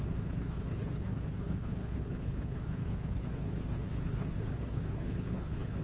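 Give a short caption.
Steady low engine and road rumble of a vehicle driving at an even pace.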